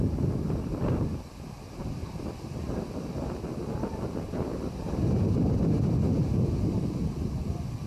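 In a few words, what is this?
wind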